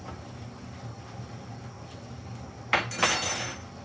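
A sharp knock about three seconds in, then a brief ringing clatter of dishes clinking together.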